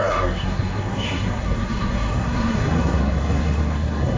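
Bus engine running low while the bus moves through city traffic, heard from inside. A vehicle horn already sounding stops about half a second in, and a short, higher-pitched horn beep follows about a second in.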